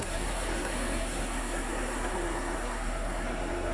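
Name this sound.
vacuum pump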